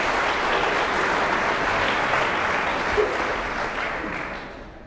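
Audience applauding in a concert hall, the clapping dying away about four to five seconds in.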